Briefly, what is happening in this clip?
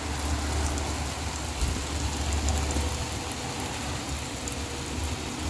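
Garden sprinkler spray falling on plants and a wet concrete path: a faint, steady patter of water, with a low rumble underneath.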